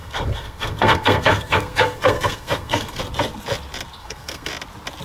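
Long-tail mud motor's drive-shaft tube being slid onto the engine's spline shaft: a quick run of metal scraping and clicking, densest in the first half and thinning out near the end.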